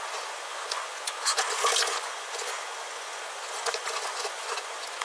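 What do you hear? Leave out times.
Light clicks and taps of nickel-metal hydride AAA battery cells being handled and knocked together on a work mat, scattered and irregular.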